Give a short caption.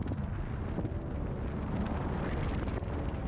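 Helicopter in flight heard through its open side door: steady rotor and engine noise with wind rushing over the microphone.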